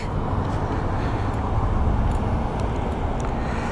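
Steady low rumble of surrounding road traffic and open-air noise, with no engine note from the two-stroke motorcycle, which has stalled at idle.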